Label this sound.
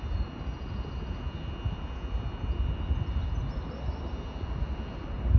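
rumble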